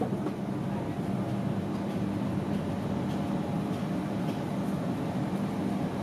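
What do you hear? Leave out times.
A steady, loud mechanical hum and rush of noise, like a motor or fan running.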